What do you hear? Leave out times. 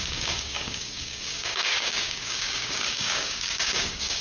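Clear plastic wrapping crinkling and rustling as a plastic housing is pulled out of it by hand, in several bursts.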